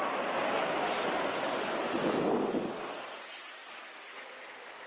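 Vintage Bedford coach driving past close by, engine and tyre noise loud at first, then falling off sharply about two and a half seconds in as it moves away.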